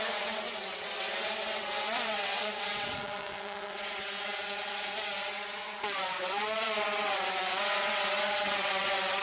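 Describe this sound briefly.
Hubsan X4 Pro H109 quadcopter's motors and propellers buzzing as it comes down and hovers close, the pitch shifting up and down with the throttle.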